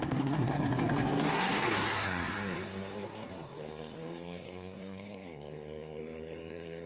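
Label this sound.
motorcycle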